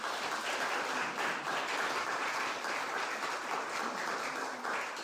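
Audience applauding, with many hands clapping together. It starts suddenly and eases off near the end.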